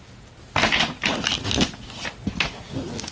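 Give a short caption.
Paper and cardstock being handled: a stack of oracle cards and their paper pouch rustling, sliding and tapping together in a series of short scrapes and taps.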